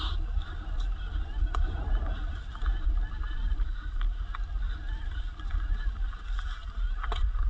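Wind buffeting the microphone of a mountain e-bike ridden hard down an enduro trail, with tyre and drivetrain noise and several sharp knocks and rattles from the bike over rough ground.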